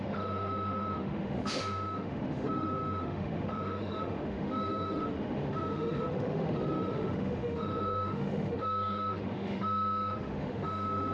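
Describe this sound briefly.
Kenworth semi-truck's diesel engine running as the tractor-trailer maneuvers.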